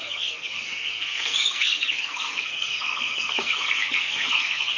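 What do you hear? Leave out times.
A shed full of young broiler chicks peeping continuously in a dense high-pitched chorus, with scattered lower chirps through it.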